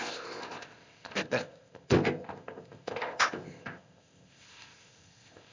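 A toilet stall door's slide lock being worked and the door handled: a string of sharp knocks and clicks, the loudest about two seconds in. Before them comes about a second of rushing noise.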